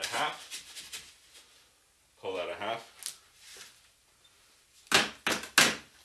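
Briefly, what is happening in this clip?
A long-handled shovel scooping sand out of a plastic bucket for a mortar mix.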